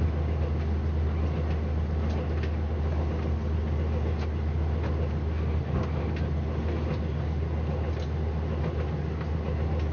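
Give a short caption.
MAN railbus's diesel engine running with a steady low hum, heard from the driver's cab, with a few faint clicks over it.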